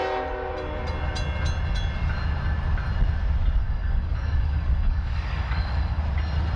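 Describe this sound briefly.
Diesel freight locomotive approaching with a steady low engine rumble, sounding its multi-chime air horn in the grade-crossing pattern: two long blasts, a short one.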